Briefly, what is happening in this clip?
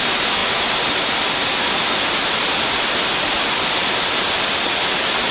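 Steady loud rushing noise of a live diesel-fuel training fire and firefighting water spray in an enclosed mock engine room.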